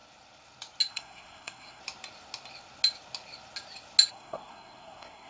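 A spoon clicking and clinking against a bowl, a dozen or so light irregular taps, while a yogurt and tamarind mixture is poured from it into a frying pan. Faint sizzling from the pan runs underneath.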